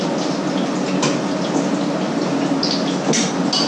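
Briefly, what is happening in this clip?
Food sizzling and crackling in a frying pan on an electric stove, with a few sharp clinks of a utensil against the pan.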